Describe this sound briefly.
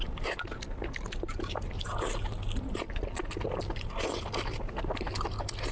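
Close-miked eating sounds: chewing and wet mouth smacking as soft, saucy stuffed food is bitten and torn apart, with dense, irregular little clicks throughout. A steady low hum lies underneath.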